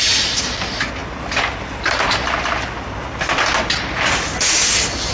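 Solenoid valves on a laundry sheet-ironing machine releasing short hissing blasts of compressed air to blow the sheets flat, several in a row, the longest near the start and about four and a half seconds in. Clicks and a low steady rumble from the machine run underneath.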